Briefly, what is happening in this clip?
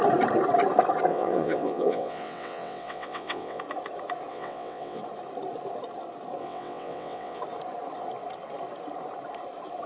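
A scuba diver breathing through a regulator underwater.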